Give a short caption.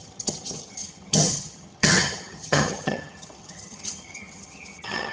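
Wooden pestle striking garlic cloves in a clay mortar to loosen their skins for peeling, a few sharp knocks spaced irregularly. Between the knocks, papery garlic skins crackle as cloves are peeled by hand.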